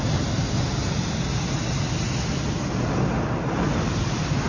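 Hot air balloon's propane burner firing: a loud, steady roar.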